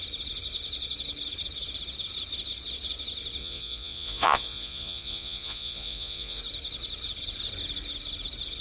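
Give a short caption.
Steady high chorus of night insects chirping.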